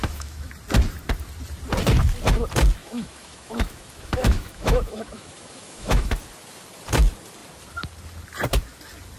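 Blows and kicks landing in a scuffle: about a dozen sharp thuds at irregular intervals, some in quick pairs.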